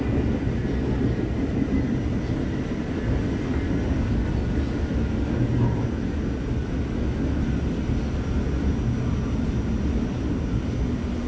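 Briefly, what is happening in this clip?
R44 subway car running between stations, heard from inside the car: a steady rumble of wheels on rail with a faint high whine above it.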